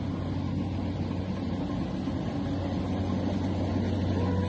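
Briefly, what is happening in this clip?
Tracked rice combine harvester at work: its engine runs steadily with a low, even hum over a broad mechanical noise, swelling and easing a little now and then.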